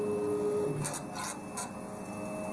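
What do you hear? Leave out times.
Gantry drive motor of a laser cutter making servo noise. It starts as a rasping, clicking buzz.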